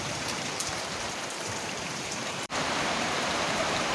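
Steady rain falling on an open yard. The sound cuts out for an instant a little over halfway through and comes back louder.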